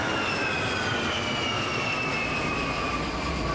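A-10 Warthog's twin TF34 turbofan jet engines, a steady rush with a high whine that falls slowly in pitch.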